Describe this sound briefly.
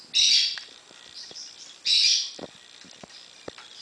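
Congo African grey parrot giving five short, raspy calls, the last two close together, with scattered sharp clicks from its beak working a toy in between.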